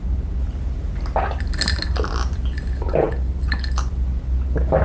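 Close-miked gulping from a glass mug: three swallows about a second and a half to two seconds apart, each followed by short wet clicks.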